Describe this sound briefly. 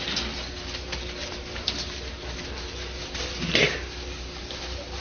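Dachshund–basset hound mix puppies wrestling on puppy pads: a few short scuffling, rustling sounds of paws and bodies on the pads, with no whining.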